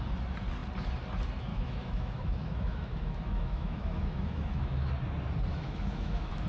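Outdoor city ambience: a steady, unevenly fluctuating low rumble.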